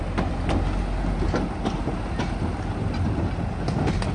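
Small diesel locomotive running as it pulls carriages past, its engine a steady low note, with irregular clicks from the wheels going over the rail joints.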